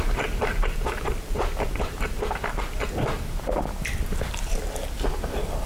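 Close-miked chewing and biting of soft onion omelette: a quick, uneven run of small wet mouth clicks and smacks, several a second.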